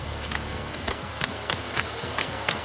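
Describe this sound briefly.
Rapid, evenly paced string of suppressed 9mm shots from a Grand Power Stribog SP9A3G pistol-caliber carbine.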